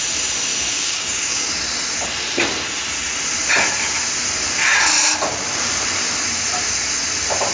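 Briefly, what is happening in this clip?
Steady hissing workshop noise.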